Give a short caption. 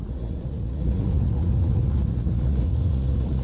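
Wind buffeting the phone's microphone over the low rumble of a moving car.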